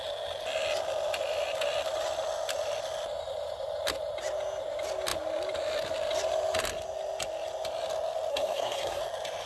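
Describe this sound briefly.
Electric drive motor and gearbox of a toy RC low-loader truck whining steadily as it drives, with plastic rattles and sharp clicks from the trailer and its load rolling over concrete.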